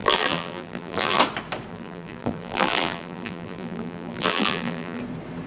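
Curtains being drawn open along their rail, in four short pulls of about a third of a second each, spaced a second or more apart.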